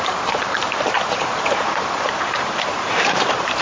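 Brown bear eating green grapes and pears off the ground: irregular wet smacking and crunching of its chewing, a few short clicks a second.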